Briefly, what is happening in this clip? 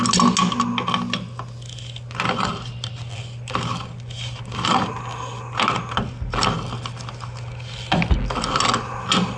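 Metal clicks and taps of channel-lock pliers working on a black iron pipe elbow on a lawn mower's oil drain, in irregular runs of sharp clicks.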